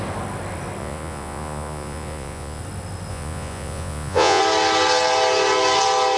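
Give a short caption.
Diesel locomotive air horn sounding two long chord blasts.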